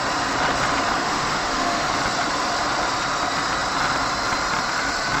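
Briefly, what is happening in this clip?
Car driving, heard from inside the cabin through a dashcam: a steady loud rush of engine and tyre noise on a rough road.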